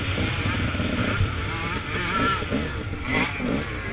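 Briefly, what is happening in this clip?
Dirt bike engine revving up and down repeatedly as the throttle is worked on a trail, heard from a helmet-mounted camera.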